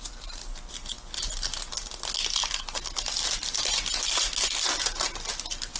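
Foil trading-card pack crinkling and tearing open by hand, faint, with the crackle busier in the second half.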